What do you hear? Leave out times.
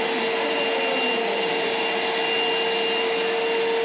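Long-reach 'giraffe' drywall sander sanding plaster, with its dust-extraction vacuum running: a loud, steady whine under higher motor tones that waver in pitch.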